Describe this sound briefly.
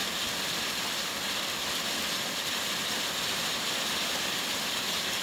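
Heavy rain falling in a steady hiss, growing gradually louder and heavier.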